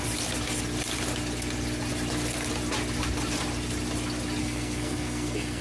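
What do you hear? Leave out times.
Crumpled packing paper and cardboard box flaps rustling and crackling as a shipping box is unpacked by hand, with a few sharp knocks and cracks. Underneath runs a steady low hum with water bubbling from an aquarium's air stone.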